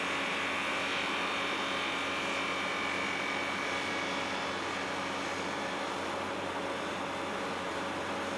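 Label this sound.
wood lathe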